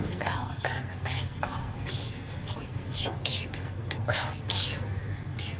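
Several people whispering in short hissed syllables, with no full voice, over a steady low hum.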